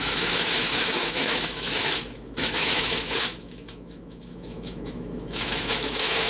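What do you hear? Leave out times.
Plastic wrapping being pulled off a car amplifier and crumpled, a dense crinkling with many small clicks, after a few scattered knocks of the amp and its packaging being handled.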